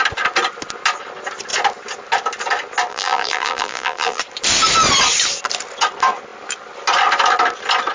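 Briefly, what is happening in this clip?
Sheet metal of a 1961 VW Beetle's rear body shell being bent and worked by hand: a dense run of squeaks and clicks.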